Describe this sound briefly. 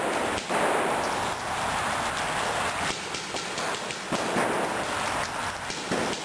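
Several paintball markers firing rapid, overlapping strings of shots in an indoor hall, making a dense, continuous crackle of pops with short surges.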